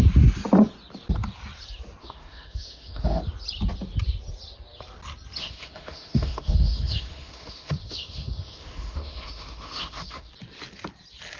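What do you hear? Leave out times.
A knife cutting through a pumpkin's hard rind and scraping out the seeds, with uneven thuds and scraping. Chickens cluck and a rooster crows in the background.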